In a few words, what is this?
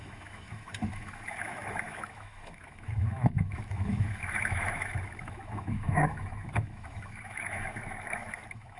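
boat hull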